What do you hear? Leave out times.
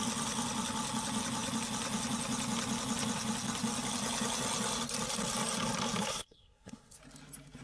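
Belt-driven meat grinder powered by an electric motor, running steadily while it grinds a rubbery Stretch Armstrong toy.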